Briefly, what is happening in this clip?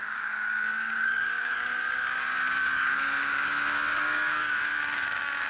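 Sport motorcycle engine under hard acceleration.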